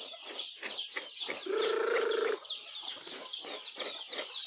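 Chicks peeping in a dense, continuous chorus of high falling chirps, with short clucks from hens. About two seconds in, a chicken gives one loud, level call lasting about a second.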